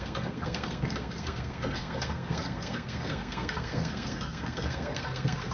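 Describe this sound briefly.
Line-shaft-driven metal lathe running steadily, turning a piston-ring casting, with the shop's belts and overhead shafting running along with it. There is a low steady hum and many light clicks throughout.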